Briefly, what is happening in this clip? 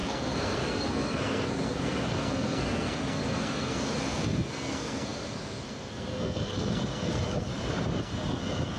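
Comeng electric suburban train running along the platform, a steady mechanical hum with a few held tones.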